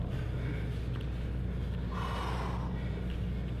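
A single hard, breathy exhale about two seconds in, from a bodybuilder straining to hold a side chest pose, over a steady low hum.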